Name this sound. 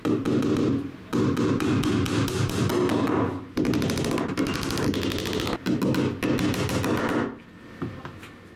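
hammer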